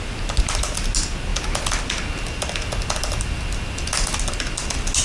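Typing on a computer keyboard: a run of light, irregular keystrokes.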